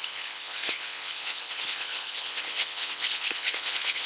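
A steady insect chorus of crickets chirring, with light rustling and sniffing as a small dog noses through the grass.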